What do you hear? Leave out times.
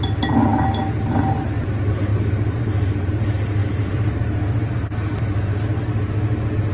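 An electric appliance hums steadily.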